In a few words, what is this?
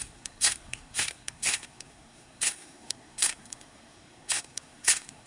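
sizzling pan, ferro rod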